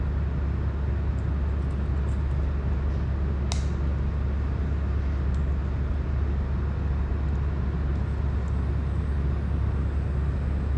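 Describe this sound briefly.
Steady low mechanical hum at an even level, with a few faint clicks and taps from small parts and tools being handled on the workbench.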